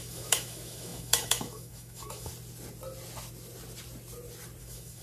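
Steel spokes of a BMW F850GS spoked wheel being tapped one after another to check their tension by ear, each giving a short metallic ping. A few sharper taps come in the first second and a half, then fainter pings follow.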